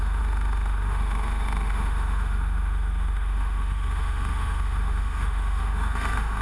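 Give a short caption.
Racing kart engine running hard at speed, its note rising and falling with throttle through the corners, with heavy wind rumble on the onboard microphone.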